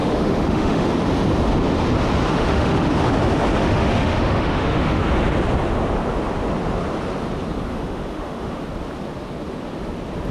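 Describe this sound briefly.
Ocean surf rushing and breaking on the shore, with wind buffeting the microphone.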